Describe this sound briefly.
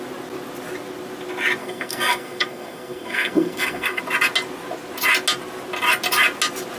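Steel hand tools (chisels, saws and steel rules) being handled on a wooden workbench: scattered light clinks and knocks as they are picked up and set down.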